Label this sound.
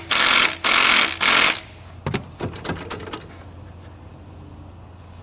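power tool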